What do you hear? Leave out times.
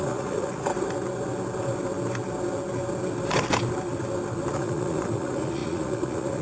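Steady humming drone with road rumble, picked up by a camera riding along on a bicycle.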